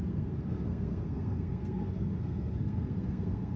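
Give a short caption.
Steady low rumble of a Boeing 787-10 airliner's engines and airflow, heard inside the cabin on the approach with flaps extended.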